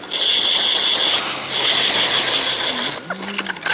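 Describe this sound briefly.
Hand-cranked ice auger boring through ice, its blades rasping steadily against the ice in long stretches broken by a few brief pauses.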